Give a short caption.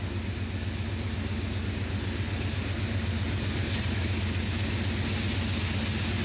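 Amtrak diesel-hauled passenger train approaching and passing.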